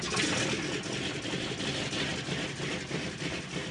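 B-29 bomber's Wright R-3350 radial piston engine starting up and running, its noise jumping in level about a third of a second in and holding steady.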